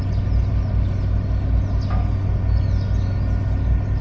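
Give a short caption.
Boat engine running steadily, a deep, even hum.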